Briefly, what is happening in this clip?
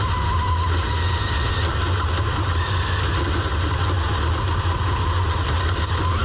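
Dirt Super Late Model's V8 racing engine running at a steady pitch, heard on board through the car's in-car camera, with a heavy low rumble.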